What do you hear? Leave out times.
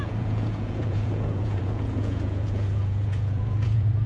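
An engine running steadily with an even low drone.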